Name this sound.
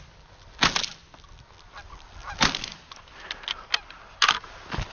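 shotgun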